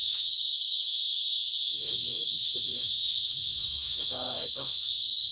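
Steady, high-pitched chorus of insects trilling without a break.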